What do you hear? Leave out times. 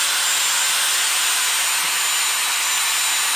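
Angle grinder running steadily with its abrasive disc grinding the rusty steel head of an antique hatchet, a steady high whine over the hiss of the disc on the metal.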